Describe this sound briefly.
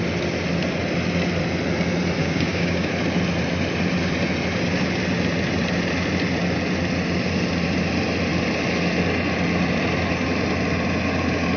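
Kubota DC-105X combine harvester's diesel engine running steadily while it harvests rice, a constant unbroken drone.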